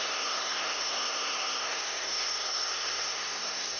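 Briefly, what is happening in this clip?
Abrasive chop saw starting up and cutting through 3-inch mild steel exhaust pipe.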